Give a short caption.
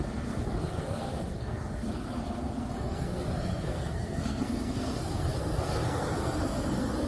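An engine running continuously.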